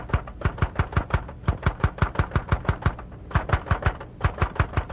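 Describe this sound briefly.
Fast mechanical typing clatter.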